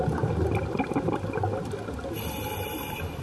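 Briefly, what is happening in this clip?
Scuba diver breathing through a regulator underwater: a short hissing inhale.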